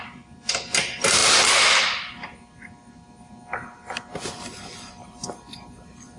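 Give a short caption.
Wrench working loose the snow-deflector and scraper-tensioner bolts on a rubber track conversion unit: a run of short metallic bursts.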